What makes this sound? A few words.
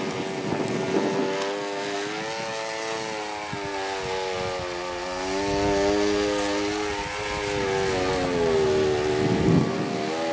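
model airplane engine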